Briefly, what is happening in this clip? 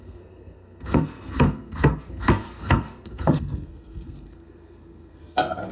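Chef's knife cutting through daikon radish onto a wooden cutting board: sharp knock after knock in runs of several strokes, broken by short pauses.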